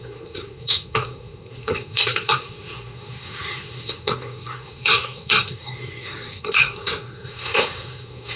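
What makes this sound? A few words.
eating utensils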